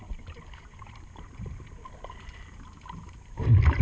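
Diver's breathing regulator underwater: a quieter stretch with small ticks and gurgles, then a loud burst of exhaled bubbles rumbling past the camera near the end.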